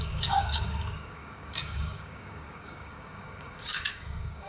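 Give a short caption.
Scattered clicks and knocks of plastic and metal parts as an electric fan's oscillation gearbox is fitted onto its motor housing and screwed down.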